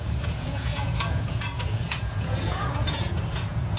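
Steel teppanyaki spatulas scraping and tapping on the flat-top griddle as food is chopped and turned in sizzling oil. The sharp clicks of the spatulas come in quick clusters at the start and end and more sparsely in between, over a steady low hum.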